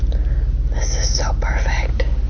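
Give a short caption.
Thin white tissue-paper wrapping rustling and crinkling in the hands as a leather notebook is unwrapped and set down, over a steady low hum.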